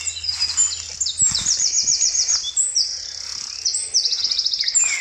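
Small songbirds singing and chirping, with two fast trills of rapidly repeated high notes, one about one and a half seconds in and another about four seconds in.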